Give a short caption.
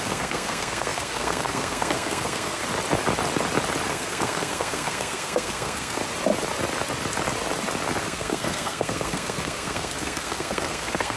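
Very heavy rain pouring down steadily, with a few sharper taps scattered through it.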